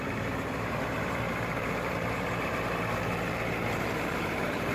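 Farm tractor's diesel engine running steadily close by, the tractor bogged down in deep mud.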